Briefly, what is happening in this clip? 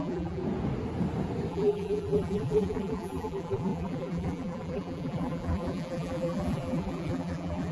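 Toyo Rapid Railway 2000 series electric train accelerating out of the station past the platform, wheels rumbling and clacking on the rails.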